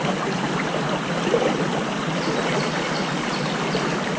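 Shallow creek water flowing and trickling steadily around logs and rocks.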